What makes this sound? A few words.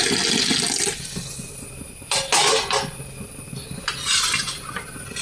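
liquid pouring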